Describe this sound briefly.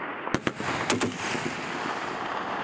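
M2 Browning .50 caliber heavy machine gun firing.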